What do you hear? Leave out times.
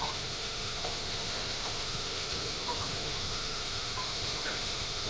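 Onion-tomato masala sizzling steadily in a pressure cooker on a gas burner, with a few faint light knocks as raw potatoes and chickpeas are tipped in from a steel bowl.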